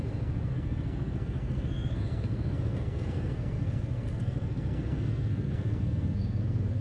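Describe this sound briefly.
Bristol 250 Classic motorcycle's 250cc engine running steadily at low speed in slow city traffic.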